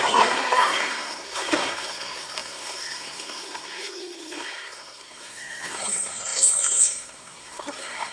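Water sloshing and splashing softly as giant otters swim at the surface, with a few short high calls; the loudest stretch of splashing and calling comes about six to seven seconds in.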